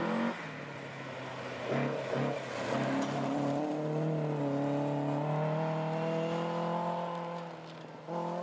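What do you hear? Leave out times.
Two classic rally cars at full throttle on a gravel stage. The first, a Saab 96, accelerates hard past with its engine note climbing.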